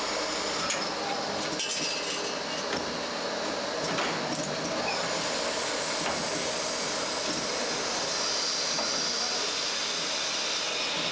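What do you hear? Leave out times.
Traub A25 automatic lathe running with its automatic loader, a steady mechanical whir with a held tone, broken by a few short knocks and clacks.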